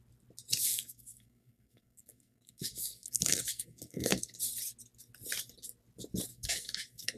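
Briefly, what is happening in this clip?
Thin sheet of paper crinkling and rustling as it is creased and folded by hand, in faint, irregular bursts.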